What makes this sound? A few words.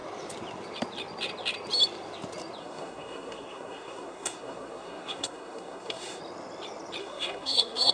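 bird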